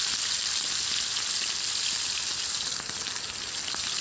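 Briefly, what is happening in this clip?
Masala-coated chicken leg pieces deep-frying in a pan of hot oil.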